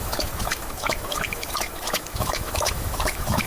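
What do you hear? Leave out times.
Two-stroke fuel mix, petrol and two-stroke oil, poured from a container into a minibike's fuel tank, glugging with irregular bubbly pops.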